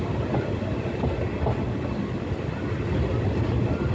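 Express train coach rolling slowly through a station: a steady low rumble of the running gear, with two sharp clacks of the wheels a little after a second in.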